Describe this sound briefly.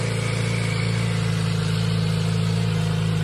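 Kawasaki Z900RS inline-four engine idling steadily through a Moriwaki Monaka long-tail aftermarket muffler.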